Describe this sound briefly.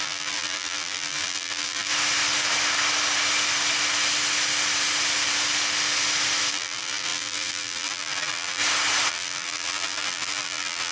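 Vevor 210A TIG welder arc hissing steadily while a bead is laid on steel plate and filler rod is fed in, with a faint steady hum underneath.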